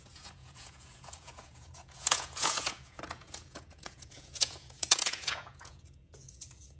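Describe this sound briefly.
Paper and plastic packaging of embossing folders rustling and crinkling as it is handled and opened.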